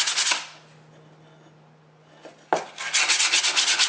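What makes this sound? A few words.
hand sanding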